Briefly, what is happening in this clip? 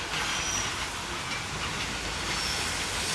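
Saddle-tank steam locomotive and its goods wagons approaching and growing steadily louder, with short high squeals from the wheels on the curve over the running rumble.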